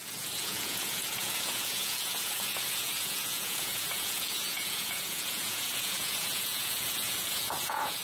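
Sliced bitter gourd hitting hot oil in a non-stick wok and sizzling with a steady hiss, which swells just after the start as the vegetables land in the pan. A few sharp clinks near the end.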